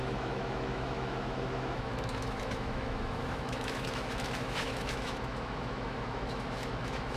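Steady whir of a room fan. A low hum within it drops away about one and a half seconds in, and a few faint light clicks of kitchen handling come later.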